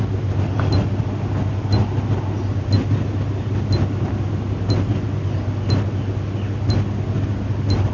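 Countdown timer ticking like a clock, one short faint tick each second, nine ticks in all.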